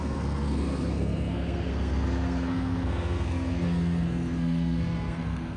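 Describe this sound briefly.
A large vehicle's engine running close by: a steady low rumble with a hum on top that drops in pitch a couple of times.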